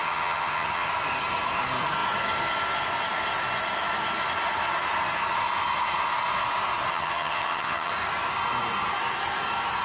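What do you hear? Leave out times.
Handheld hair dryer running steadily, a constant rush of air with a thin steady whine, blowing on a wet Yorkshire terrier's coat to dry it.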